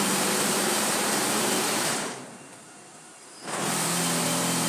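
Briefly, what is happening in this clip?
Concrete block production line machinery running: a steady mechanical hum with hiss.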